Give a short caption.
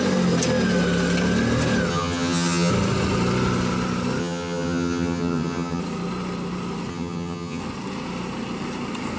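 A Chevrolet Classic sedan's engine running and revving as the car pulls away, its sound fading as it drives off.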